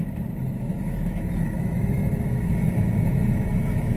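A sportfishing boat's inboard engines running up, the low rumble getting louder over the few seconds, with a faint rising whine.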